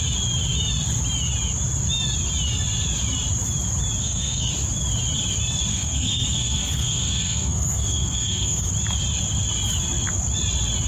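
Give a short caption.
Steady high-pitched insect drone with continuous rapid chirping, over a low background rumble.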